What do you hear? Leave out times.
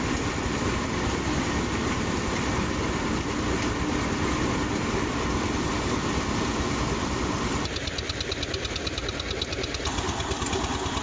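Engine-driven paddy thresher running steadily while rice stalks are fed into its drum and threshed. A loud, even mechanical drone.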